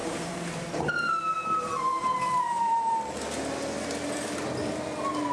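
MacDonald Johnston side-loader garbage truck's hydraulics working the packer. About half a second in there is a knock, then a whine that slides slowly down in pitch over about two seconds. A shorter gliding tone comes near the end.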